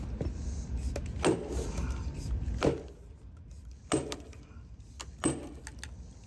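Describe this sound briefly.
Sledgehammer striking a steel splitting wedge driven into a hickory round.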